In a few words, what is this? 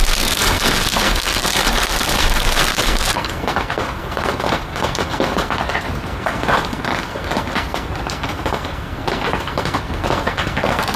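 plastic bag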